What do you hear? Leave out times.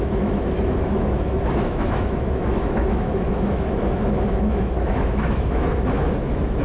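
Moskva-2020 metro train running at speed through a tunnel, heard from inside the car: a steady deep rumble of wheels on rail and running gear, with occasional short clicks.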